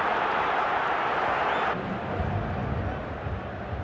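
Broadcast ambience from a rugby pitch in a near-empty stadium: a steady hiss of background noise that drops suddenly about two seconds in to a quieter low rumble with a few soft thuds.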